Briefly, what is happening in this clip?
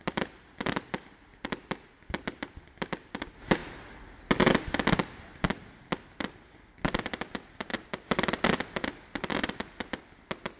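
Aerial fireworks display: a continuous, irregular string of shell bursts and pops. It builds to several dense volleys.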